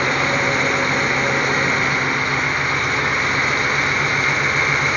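A heavy vehicle engine idling steadily, with a steady high whine over the low hum.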